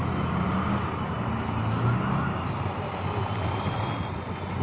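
Diesel engine of a six-wheeled Tatra trial truck running steadily as it pulls slowly through mud, its note rising a little about one and a half seconds in and easing off after.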